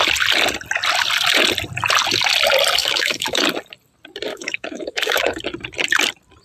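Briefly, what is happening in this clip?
A plastic toy airplane swished by hand through shallow water, rinsing the mud off it: irregular splashing and sloshing.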